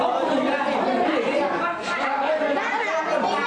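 Many people talking over one another: a steady, loud chatter of voices with no single speaker standing out.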